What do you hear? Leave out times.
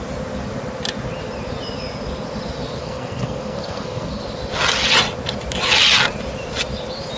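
Intermittent handling sounds at a wooden workbench: sharp clicks and taps of a tape measure and tools on plywood, and short scratchy strokes of a pencil marking out the board, over a faint outdoor background.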